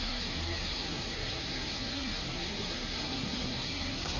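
Steady rushing air noise, with a single sharp click about four seconds in.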